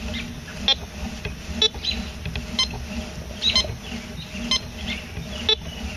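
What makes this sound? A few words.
metal detector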